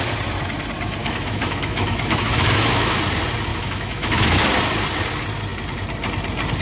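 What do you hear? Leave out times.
Honda Unicorn's single-cylinder motorcycle engine idling steadily while cold.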